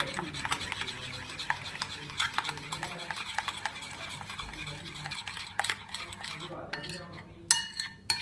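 Metal spoon briskly stirring a thin shrimp-paste sauce in a china bowl: rapid scraping and clicking against the bowl. Near the end the stirring pauses briefly and there is one louder, ringing clink.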